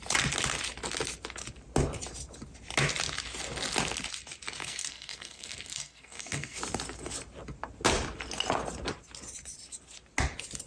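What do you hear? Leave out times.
Blocks of Ader gym chalk snapping and crumbling as they are crushed by hand: a dense run of sharp cracks and dry, gritty crunching, with a few loud snaps among them. The blocks are uneven in hardness, some of them hard.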